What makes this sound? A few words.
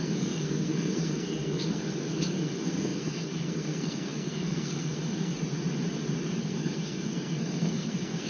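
baby birds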